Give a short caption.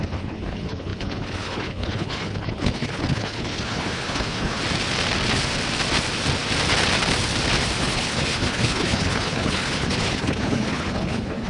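Heavy wind buffeting the microphone on a moving motorcycle, with the 2005 BMW K1200S's inline-four engine running steadily underneath.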